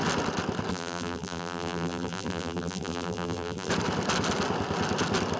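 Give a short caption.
Small engine of a railroad motorcar running steadily with a fast, even firing beat as it travels down the track.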